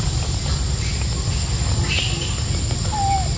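Forest ambience: a steady high-pitched drone of insects over a low rumble, with a faint short call near the end.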